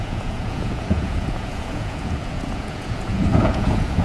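Wind buffeting a handheld camera's microphone outdoors: a steady, uneven low rumble.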